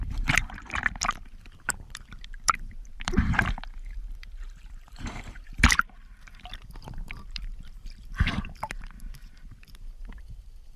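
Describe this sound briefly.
Seawater splashing, sloshing and gurgling around a diver's camera as it moves between the surface and underwater, with many sharp knocks and splashes.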